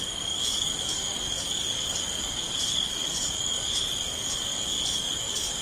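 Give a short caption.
Chorus of crickets and other insects.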